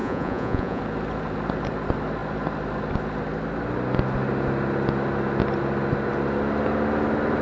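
Diamond DA40 Diamond Star's piston engine and propeller droning steadily inside the cockpit on final approach, with a few faint clicks. The tone firms up and shifts slightly about four seconds in, as the power is adjusted.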